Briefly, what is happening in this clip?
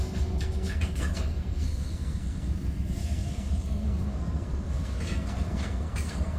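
Freight train of covered hoppers and tank cars rolling past: a steady low rumble of the cars and wheels, with scattered clicks and clanks and a few brief faint squeals.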